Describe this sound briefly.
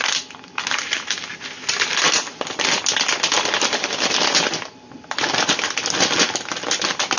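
Plastic film candy bags crinkling as they are handled and squeezed in the hands.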